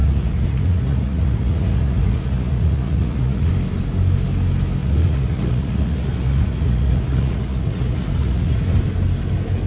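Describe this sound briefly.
Inboard diesel engine of a Dufour 375 GL sailing yacht running steadily under way, a constant low hum.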